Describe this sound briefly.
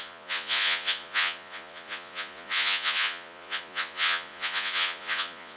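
Cyclone Boys 3x3 speed cube being turned rapidly during a speedsolve.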